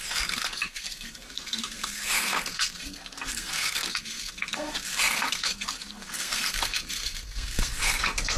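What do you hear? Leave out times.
Wooden handloom being worked by a weaver: irregular wooden clacks and knocks from the beater, heddles and shuttle.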